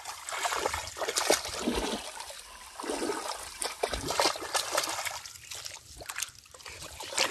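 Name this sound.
water splashing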